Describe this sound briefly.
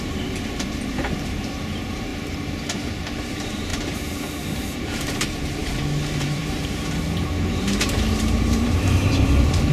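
Inside a tour bus on the move: steady engine and road rumble with a few light rattles and clicks.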